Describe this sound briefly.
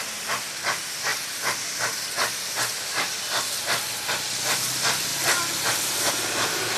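NSW C32-class 4-6-0 steam locomotive 3237 working hard with a passenger train, its exhaust chuffing in a loud, regular beat. The beats quicken and soften as it approaches.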